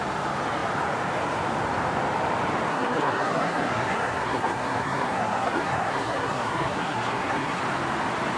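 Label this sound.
traffic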